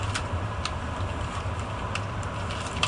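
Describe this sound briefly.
Inside the cabin of a Renfe AVE S-102 (Talgo 350) high-speed train running on the rails.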